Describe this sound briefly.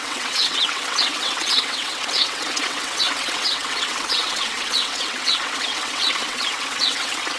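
Rushing stream water, a steady even hiss of rapids.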